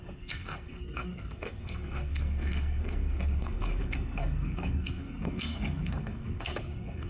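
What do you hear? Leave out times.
Close-up chewing of steamed whelk meat, which is crunchy and chewy, with irregular sharp clicks of whelk shells knocking together as a hand picks through the pile.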